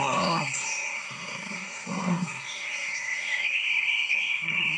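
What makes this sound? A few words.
wild animal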